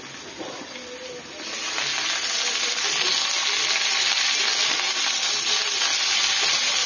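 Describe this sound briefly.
Vegetables frying in hot oil in a kadai.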